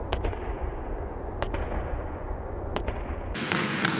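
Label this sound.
basketball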